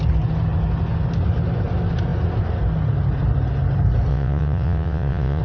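Steady in-cabin road noise of a car driving on a wet road: a low engine and tyre hum under an even tyre hiss. The hum steps down a little about halfway through, and there are a couple of faint ticks.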